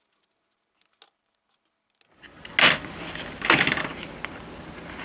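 Silence at first, then about halfway in two sharp clicks about a second apart, followed by faint scraping and tapping: the heat-softened glass back cover of a Samsung Galaxy S20 Ultra being worked loose from its adhesive with a thin plastic card.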